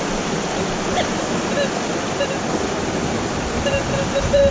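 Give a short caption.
A river rushing steadily, a continuous loud wash of flowing water.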